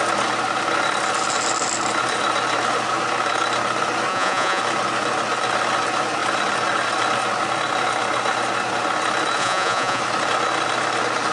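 Atlas 10-inch turret lathe running at a steady speed while a drill held in the turret is fed into the spinning collet blank.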